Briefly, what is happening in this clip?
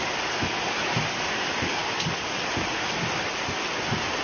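Steady rain-like hiss with scattered soft low ticks.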